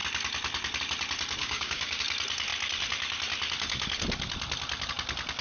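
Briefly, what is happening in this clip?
Stationary diesel pump engine running with a steady, rapid chugging.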